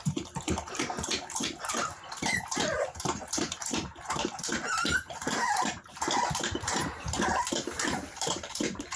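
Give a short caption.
American bully puppies lapping rapidly and wetly from a plastic bowl in a fast, continuous patter.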